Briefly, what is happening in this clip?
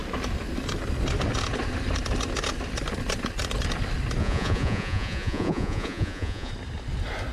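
Mountain bike descending a dry dirt and gravel trail: wind rushes over the camera microphone, the tyres roll on loose dirt, and the bike knocks and rattles over bumps and rocks.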